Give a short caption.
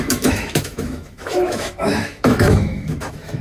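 Irregular metallic clanks, knocks and scrapes as an old boiler's cast-iron sectional heat exchanger is worked apart by hand.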